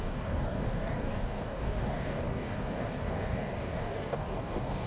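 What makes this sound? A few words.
car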